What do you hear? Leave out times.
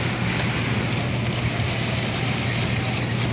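A steady low hum over a constant background rumble, with no distinct events.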